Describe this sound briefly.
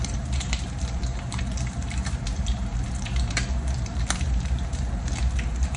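Beef and egg patties sizzling in hot oil in a frying pan, a steady crackle of many small pops.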